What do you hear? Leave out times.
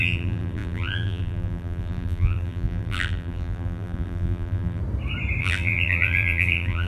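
Songbirds calling.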